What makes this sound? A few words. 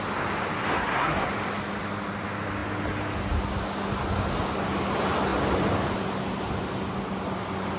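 ocean waves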